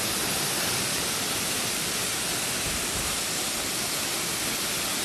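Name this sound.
waterfall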